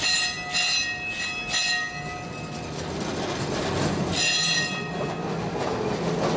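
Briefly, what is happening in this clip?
Milan type 1928 tram rounding a curve.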